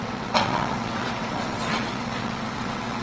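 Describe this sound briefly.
Large mobile crane's diesel engine running steadily.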